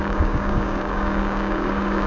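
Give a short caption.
A motor vehicle's engine running with a steady hum.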